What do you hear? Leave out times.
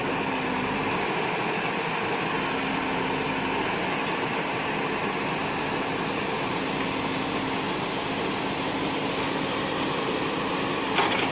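Diesel engine of a JCB backhoe loader running steadily, its pitch wavering slightly as the backhoe digs and swings loads.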